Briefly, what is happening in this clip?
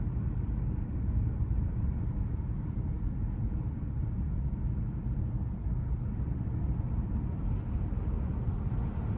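Steady, unbroken low-pitched vehicle noise, the kind of rumble heard from a car on the move.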